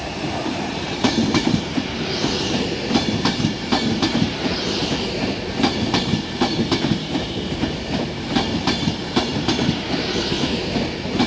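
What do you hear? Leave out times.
Avanti West Coast Class 390 Pendolino electric train running past along the platform, its wheels giving a steady stream of clicks over the rail joints.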